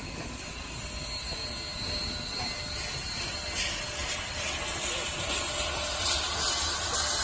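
Union Pacific 844, a 4-8-4 steam locomotive, rolling slowly past tender-first: a steady rumble of wheels and running gear with a hiss that gets a little louder in the second half as the engine itself draws near.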